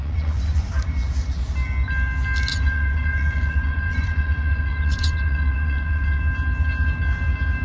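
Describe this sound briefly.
A train approaching in the distance: a steady low rumble.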